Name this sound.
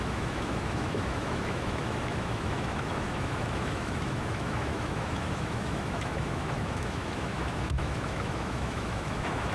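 diesel locomotive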